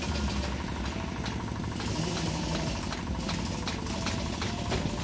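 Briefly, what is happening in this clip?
Diesel generator engine running steadily with a low rumble, with scattered sharp ticks on top.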